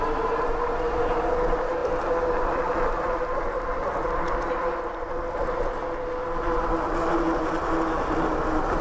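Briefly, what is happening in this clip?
Himiway Zebra fat-tire e-bike riding on the road: a steady droning whine that drifts slowly up and down in pitch with speed, over a rush of wind and road noise.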